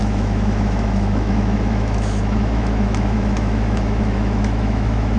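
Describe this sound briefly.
CAT 304CR mini excavator's diesel engine running steadily under load while the machine drags a log in on a rope.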